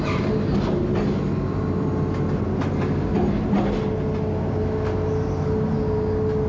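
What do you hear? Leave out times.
Amphibious excavator's diesel engine running steadily, with scattered clanks and knocks from the working machine.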